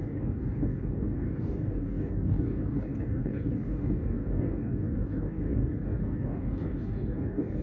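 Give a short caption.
Passenger train running, heard from inside the carriage.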